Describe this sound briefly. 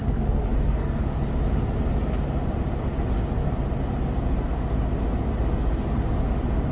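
Car engine and tyre noise heard from inside the cabin while driving slowly on a narrow winding road, a steady low rumble with the engine note rising and falling a little.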